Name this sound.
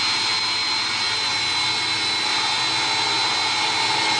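belt sander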